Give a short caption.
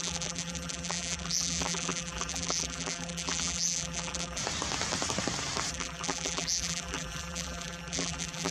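Forest ambience.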